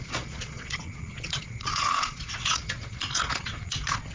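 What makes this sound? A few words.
chewing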